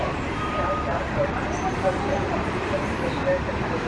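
A city transit bus standing at a bus bay with its engine idling: a steady rumble under a wash of noise, with faint voices in the background.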